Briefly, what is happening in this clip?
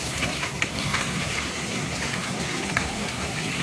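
Hot cooking oil sizzling in a wok with chicken frying in it, a steady sizzle with scattered crackles and pops.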